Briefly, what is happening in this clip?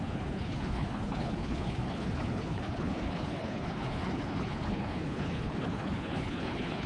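Ocean surf breaking and washing up a sandy beach, a steady rushing noise without a break.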